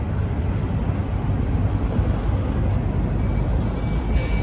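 City street traffic: a steady rumble of passing vehicles, with a short hiss near the end.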